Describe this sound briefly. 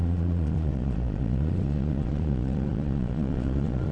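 Single-engine light aircraft's piston engine and propeller droning steadily, heard from inside the cockpit on the final approach to landing.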